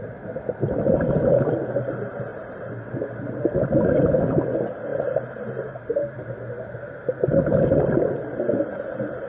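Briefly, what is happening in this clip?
Scuba diver breathing through a regulator underwater.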